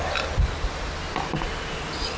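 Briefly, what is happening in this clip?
Irregular clicks and light knocks, with an occasional dull thump, of a compound miter saw's fence and its bolts being handled and lifted off the saw's aluminium base.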